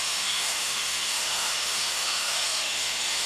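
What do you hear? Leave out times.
A loud rasping, hissing noise.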